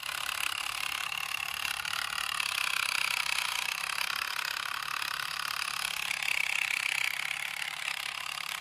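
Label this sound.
chick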